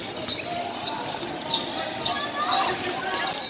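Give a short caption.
Basketball bouncing on a hardwood gym floor during play, with spectators talking and calling out, all echoing in a large gym.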